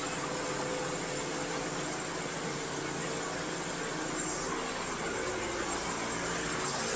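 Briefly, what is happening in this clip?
Large custom-built band sawmill running, its engine humming steadily while the band blade cuts through a wide maple log, with a steady high hiss from the blade in the wood.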